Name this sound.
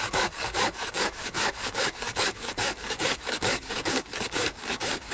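axe and saw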